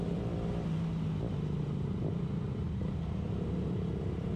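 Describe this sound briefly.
Motorcycle engine running under way, its note rising and falling several times as the throttle opens and closes.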